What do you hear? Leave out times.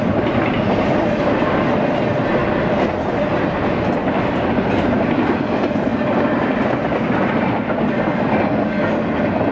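BNSF freight locomotive horn: a short blast.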